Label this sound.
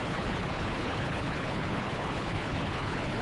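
aquarium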